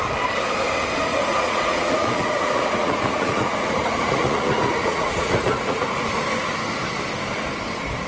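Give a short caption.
A train running past on the tracks, its rumble carrying a steady high-pitched ringing tone that drifts slightly in pitch.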